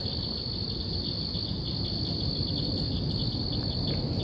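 Crickets chirring in a steady, unbroken high-pitched chorus over a faint low rumble.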